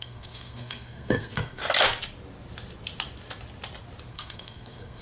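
Scattered light clicks and crisp rustles of hands working paper around a sublimation tumbler, trimming the paper wrap and pressing heat-resistant tape onto it. The loudest is a short sharp snap about two seconds in.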